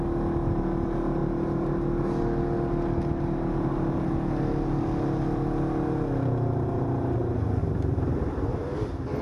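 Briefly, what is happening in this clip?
Side-by-side UTV's 1000 cc parallel-twin engine running under way at a steady cruise, heard from on board.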